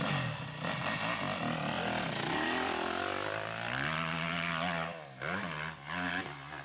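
Dirt bike engines revving hard, the pitch rising and falling with the throttle as a rider works up a steep dirt hill climb.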